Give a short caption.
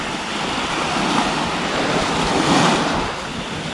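Small waves breaking and washing up on a sandy shore.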